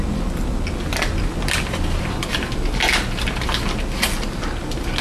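Person eating a soft pretzel from its paper wrapper: scattered short crinkles and crackles of the paper and chewing noises, the loudest about three seconds in, over a low steady hum.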